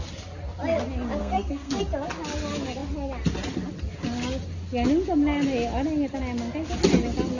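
Voices talking, children's among them, with no clear words, over a steady low rumble.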